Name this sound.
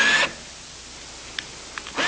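power tool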